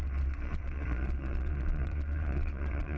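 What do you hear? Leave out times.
Loud, steady wind rushing over the microphone of a handlebar-mounted GoPro on a road bike descending fast.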